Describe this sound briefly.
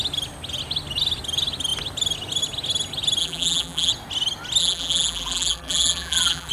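Common gallinules calling.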